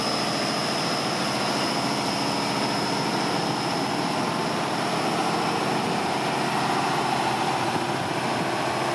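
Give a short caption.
1995 Mack CH613 tractor's diesel engine idling steadily.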